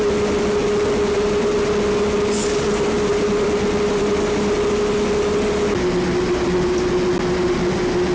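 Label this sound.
drilling rig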